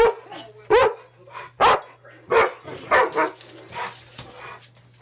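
Dog barking repeatedly, about seven short barks roughly a second apart, the last one drawn out and rising then falling, while it plays monkey in the middle with a thrown ball.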